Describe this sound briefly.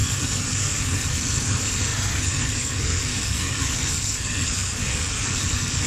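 Cobbler's shoe-finishing machine running steadily, a low motor hum under a high hiss, while a shoe's sole is held against its sanding band to break the old sole stitches and sand the heel nails flat.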